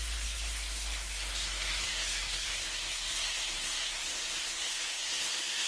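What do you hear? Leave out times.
Sliced cremini mushrooms sizzling in a hot skillet, a steady, even hiss, freshly added to the pan.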